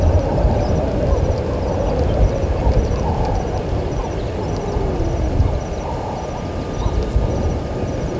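Outdoor bush ambience: an uneven low rumble with a faint high chirp repeating at an even pace.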